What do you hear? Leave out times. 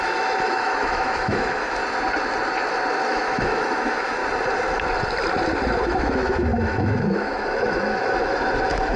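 Underwater hockey play heard through an underwater microphone.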